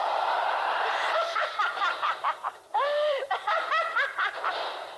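A person laughing in repeated short, high-pitched bursts, after a steady rushing noise in the first second or so.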